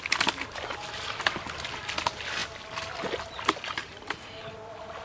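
Live fish thrashing in a shallow plastic basin of water, a string of sharp slaps and splashes at uneven intervals.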